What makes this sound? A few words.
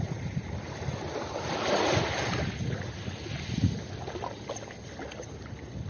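ocean waves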